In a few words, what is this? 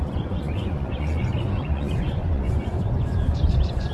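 bird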